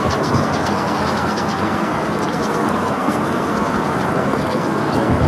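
A flock of European goldfinches twittering: many short, high calls overlapping over a steady rushing background noise.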